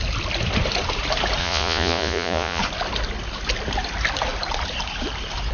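Seawater lapping and trickling among breakwater rocks, a steady wash with many small splashing ticks, over a low rumble of wind on the microphone.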